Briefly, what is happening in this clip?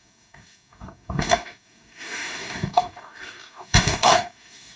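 Hands handling an RC buggy's plastic body shell and fittings: scattered small clicks, rustles and knocks.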